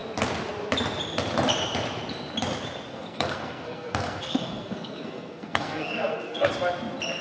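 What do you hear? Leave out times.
Handballs bouncing again and again on a wooden sports-hall floor, echoing in the large hall, with voices and short high squeaks among the bounces.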